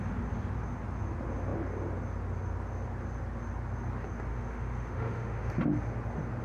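Steady outdoor ambience of a low hum with a faint, high, evenly pulsing insect trill over it, and a single sharp thump about five seconds in.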